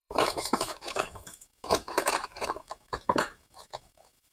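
Paper banknotes rustling and flicking as a small stack of bills is handled and counted, then the clear plastic sleeves of a ring binder crinkling as a page is handled. It comes in short bursts of crisp crackle, with the sharpest snap about three and a half seconds in.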